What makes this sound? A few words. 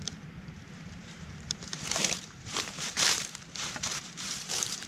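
footsteps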